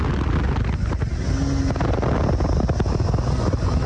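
Wind buffeting the microphone of a phone held out from a moving motorcycle, a loud steady rumble, with the motorcycle running underneath.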